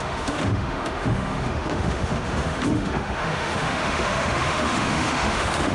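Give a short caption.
Dresser 530 wheel loader's diesel engine idling steadily, with a few sharp knocks over the first two-thirds.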